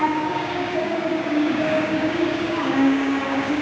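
A young girl singing into a microphone, her voice amplified through a small portable speaker, moving through long held notes.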